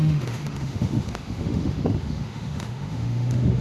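Jeep Cherokee's engine running at low revs as it crawls off-road, the pitch shifting a little with the throttle. Wind buffets the microphone, with a few light knocks.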